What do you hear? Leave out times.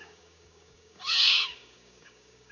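Lynx kitten calling.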